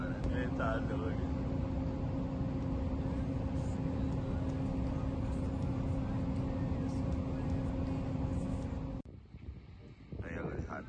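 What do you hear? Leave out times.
Truck cab noise while driving.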